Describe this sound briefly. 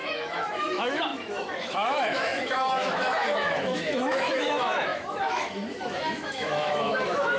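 Dense chatter of many diners talking at once in a crowded, echoing eatery, with no single voice standing out.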